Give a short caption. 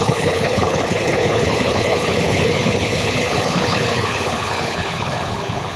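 Passenger train coaches rolling past at speed, their wheels running over the rails in a steady rumble.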